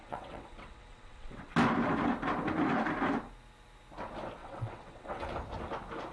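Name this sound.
rocks in bucket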